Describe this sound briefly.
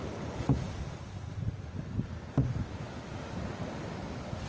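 Steady rush of surf and wind, with wind buffeting the microphone.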